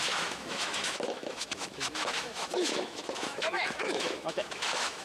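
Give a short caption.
Soft tennis rally.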